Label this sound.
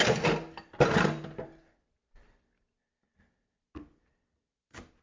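kitchen knife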